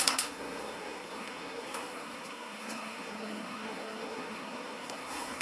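A quick run of sharp clicks as a push button on the elevator's car panel is pressed, then a steady hum with a faint constant tone inside the stationary elevator car.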